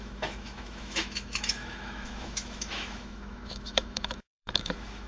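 Small metal hardware, the shoulder bolts and nuts for a breaker-panel generator interlock, clinking and tapping as they are handled: a string of light, irregular clicks over a low steady hum. The sound cuts out for a moment near the end.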